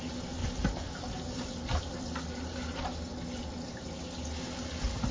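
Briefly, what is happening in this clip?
Kitchen tap running steadily into a stainless steel sink as fish are rinsed under the stream, the water splashing over hands and fish. A few short knocks come through the running water.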